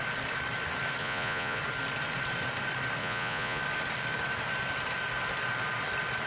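Long model freight train rolling past on the layout track: a steady rolling rumble with a thin high whine and a fine patter of wheel clicks over the rails. The sound cuts off near the end.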